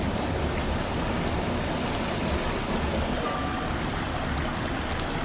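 Steady rush of water flowing over rocks in a waterfall-fed stream.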